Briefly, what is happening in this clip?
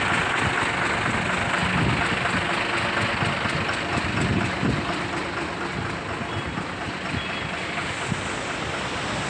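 Diesel truck engine idling steadily up close.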